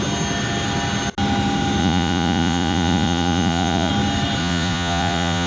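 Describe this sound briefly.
CH-47 Chinook tandem-rotor helicopter hovering low over water, a dense steady rotor and engine noise.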